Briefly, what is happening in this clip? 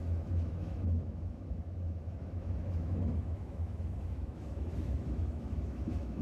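Ride inside a moving tram: a steady low running hum.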